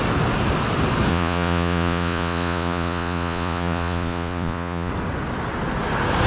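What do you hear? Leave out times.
Surf washing onto a sandy beach: a steady rush of water with a few louder swells. Wind is buffeting the microphone.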